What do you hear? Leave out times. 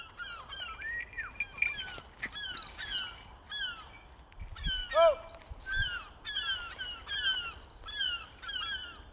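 Birds calling.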